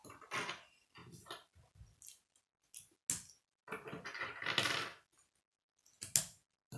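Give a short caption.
Plastic K'nex pieces clicking and clattering in the hands as connectors are fitted and snapped onto rods. The sounds come as irregular short clicks.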